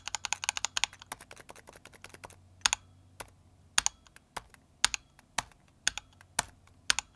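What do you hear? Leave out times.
Typing on a Razer Huntsman tenkeyless keyboard with linear optical switches.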